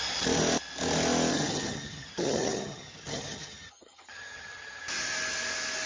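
Electric demolition hammer chiselling concrete floor screed to free old central heating pipes. It runs in several bursts with short stops between them, the longest pause about three and a half seconds in.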